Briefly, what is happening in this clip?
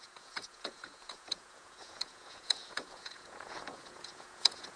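Sharp clicks and light knocks as a freshly caught shad is handled on the floor of a small boat.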